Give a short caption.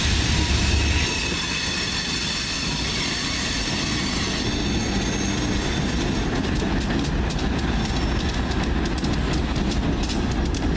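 Diesel freight locomotives and freight cars rolling past with a steady low rumble.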